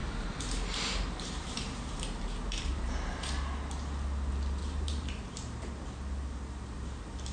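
Scattered light clicks and taps of a metal rifle cartridge being handled: picked up from the table and fitted into a caliper to measure its overall length. A low steady hum runs underneath.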